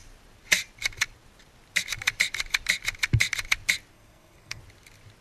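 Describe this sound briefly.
Airsoft gunfire: a few single sharp clicking shots.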